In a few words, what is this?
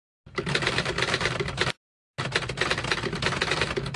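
typewriter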